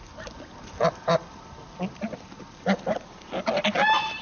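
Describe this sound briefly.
Flock of white domestic geese honking in scattered short calls.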